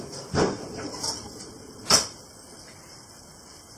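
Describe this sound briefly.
A hand squeezing and working sticky, wet sourdough dough in a plastic mixing bowl at the first mixing stage: scattered squelches and light knocks against the bowl.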